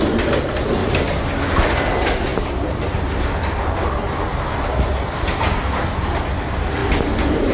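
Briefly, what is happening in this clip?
SRC Yardley McLaren M23 slot car lapping a Carrera plastic track.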